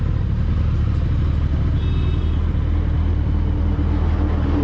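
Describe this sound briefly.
Motorcycle engines idling in traffic: the Suzuki Hayabusa's inline-four under the rider, with a Royal Enfield parallel-twin idling alongside, a steady low hum.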